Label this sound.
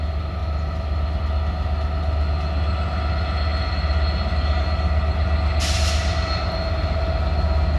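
train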